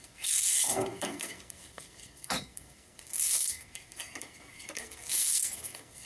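New 3/4-inch-wide steel bandsaw blade and its plastic tooth sleeving rattling and scraping in the hands as the uncoiled blade is handled, in several short bursts with a sharp click about two seconds in.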